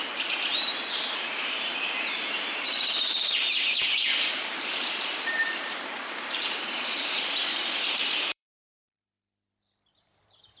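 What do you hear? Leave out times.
Several birds singing and chirping over a steady rushing background noise.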